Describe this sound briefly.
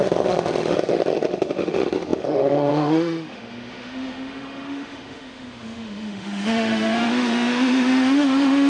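Rally cars racing past one after another on a tarmac stage, the first a Subaru Impreza WRX STI: each engine revs hard, drops back on braking and gear changes, and fades as the car goes by. There are three loud passes with quieter spells between them.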